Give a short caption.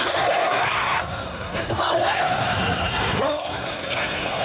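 Live game sound in a gymnasium: a basketball bouncing on the hardwood court amid indistinct voices of players and spectators, echoing in the hall.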